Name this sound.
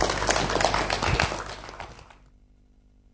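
applause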